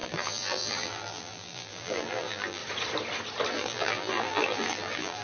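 A spoon stirring a bowl of sugary water with lumps of margarine and lard, the liquid swishing steadily, with a few light clicks of the spoon against the plastic bowl. This stirring dissolves the sugar and salt.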